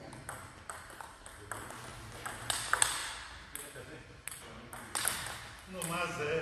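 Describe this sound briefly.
Table tennis ball clicking sharply off the paddles and the table in quick rallies, in a gym hall.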